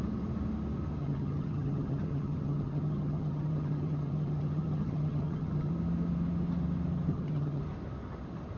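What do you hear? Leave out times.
Engine of a moving motor vehicle heard from on board, a steady running note with a low rumble.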